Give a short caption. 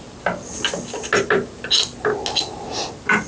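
Small plastic gel blaster parts being handled and fitted back into the blaster's plastic housing: scattered light clicks and taps at irregular intervals.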